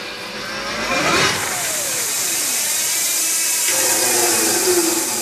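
The Nireeka Mega e-bike's electric motor, driven by the thumb throttle, spins the unloaded wheel up to speed. It makes a whine that rises in pitch for about two seconds and then holds steady at high speed.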